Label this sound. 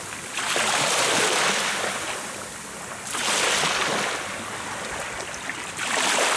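waves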